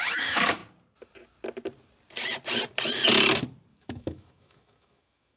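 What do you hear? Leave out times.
Cordless drill driving screws into wooden shelf boards.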